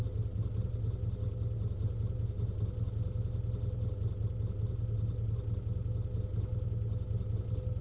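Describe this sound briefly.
Off-road vehicle engine idling steadily: a constant low drone that never revs.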